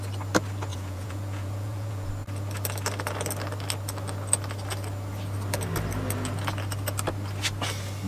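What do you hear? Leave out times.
Scattered light clicks and taps of a screwdriver and small metal parts as a model V8 engine's cylinder head is handled, over a steady low hum.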